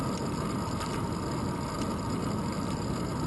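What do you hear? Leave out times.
Wind buffeting and road rumble on a bicycle's handlebar-mounted action-camera microphone.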